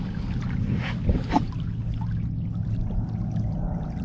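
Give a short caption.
Kayak on the water: paddle strokes with water splashing and dripping, over a steady low hum.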